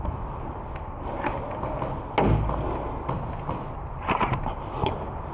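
A few sharp knocks and clicks over a low background: one much louder knock about two seconds in, then a quick cluster of three or four clicks a little before the end and one more shortly after.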